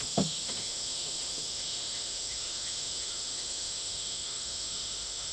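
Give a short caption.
A steady, high-pitched chorus of insects droning without a break.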